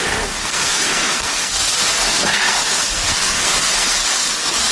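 Hay rustling close to the microphone as an armload is handled and spread, in uneven swells.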